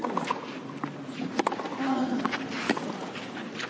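Tennis rally on a clay court: racket strikes on the ball at a steady pace, about one every second and a half, over a steady background of crowd noise.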